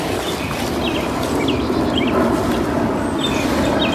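Small birds chirping: short high chirps repeating every half second or so, over a steady low background noise.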